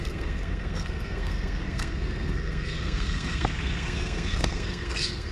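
A bird calls a quick run of about half a dozen short, falling chirps from about two and a half seconds in, with a sharper high call shortly after. Underneath are scattered footstep clicks and a low, steady background rumble.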